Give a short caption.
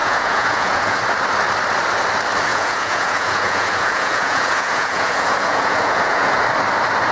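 Several Lionel O-gauge model trains running at once around the layout's track: a steady rolling rumble and clatter of wheels on the rails.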